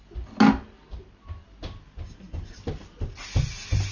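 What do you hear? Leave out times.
Scattered knocks and clicks.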